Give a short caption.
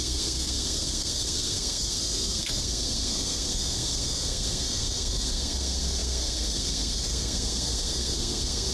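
Wind buffeting the microphone as a low rumble over a steady high hiss.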